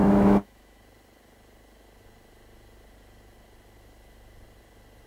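A woman's voice ends with a held syllable, then only a faint steady electrical hum and hiss, with a slight bump about four and a half seconds in.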